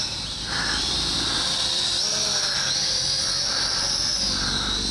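FQ777 FQ20W quadcopter's motors and propellers whining in flight, the pitch rising and falling as it maneuvers, with a low rumble of wind on the microphone.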